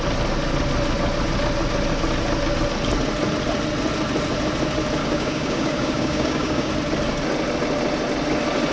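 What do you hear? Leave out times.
VW Polo 6N2's 1.0 MPI petrol engine idling steadily, run with the heater on hot while the freshly refilled cooling system bleeds out its air.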